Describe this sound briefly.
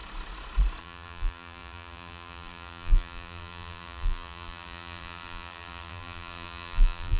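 Irregular low thumps and bumps as a large tractor dual tire is rolled and handled by hand, over a steady engine hum.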